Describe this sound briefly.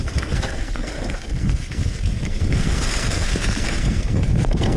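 Mountain bike ridden down a rough, rocky dirt trail: wind rushing over the microphone and the tyres rumbling over rock and dirt, with scattered sharp knocks and clicks from the bike jolting.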